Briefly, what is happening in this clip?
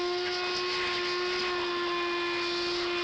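DeWalt DC500 18-volt portable vacuum cleaner running with a steady whine and rush of air.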